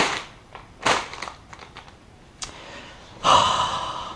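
Crinkle of a Doritos chip bag being handled at the start, a few faint light knocks, then a loud breathy rush lasting about a second near the end.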